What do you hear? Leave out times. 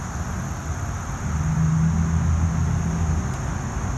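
Steady, high-pitched insect chorus from the lakeside vegetation over a low outdoor rumble.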